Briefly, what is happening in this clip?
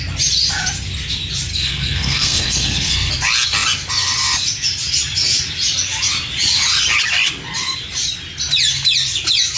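Many caged parrots chattering, chirping and squawking without a break, in quick overlapping high calls.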